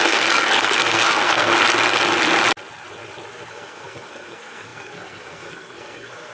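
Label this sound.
blender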